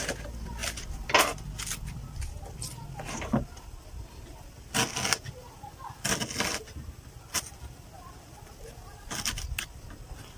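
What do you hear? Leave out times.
A small knife cutting notches into a fresh banana leaf midrib on a wooden table.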